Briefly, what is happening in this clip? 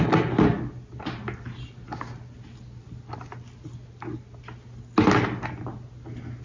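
Hands handling a clay pot and things on a tabletop: a few scattered thumps and rustles.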